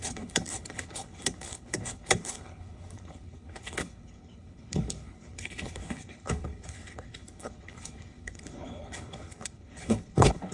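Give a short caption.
Stubby ratchet with a 7mm socket clicking in quick runs as it backs off a worm-drive hose clamp on the charge tube, with pauses and a few louder knocks.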